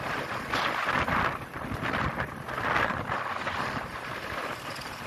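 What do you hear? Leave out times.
Motorcycle engine running at road speed, a steady low hum, with wind buffeting the microphone in irregular gusts.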